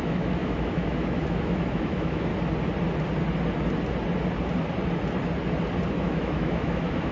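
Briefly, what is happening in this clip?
Steady drone of a KC-135 Stratotanker in flight, heard inside its boom pod: engine and airflow noise with a constant low hum.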